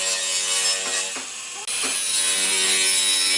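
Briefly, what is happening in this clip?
Table saw running and ripping weathered old boat timber, in two passes with a short break between them.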